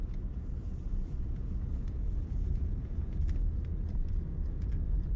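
Steady low rumble of road and engine noise heard inside a moving car's cabin.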